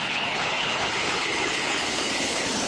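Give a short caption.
Emirates Airbus A380-800 passing low overhead on landing approach.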